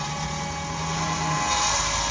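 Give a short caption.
Circular saw running under load as it rips a long board lengthwise.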